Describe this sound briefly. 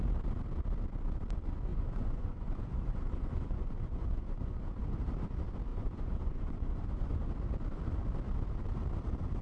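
Yamaha MT-07 motorcycle cruising steadily in sixth gear at about 65 mph: a steady rush of wind and road noise over the drone of its parallel-twin engine.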